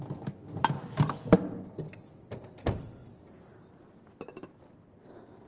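Cookware being handled: several sharp knocks and clatters in the first three seconds, then a brief light rattle of about four quick ticks past the middle.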